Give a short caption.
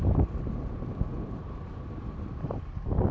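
Wind buffeting the microphone of a moving motor scooter, over a low rumble from the ride.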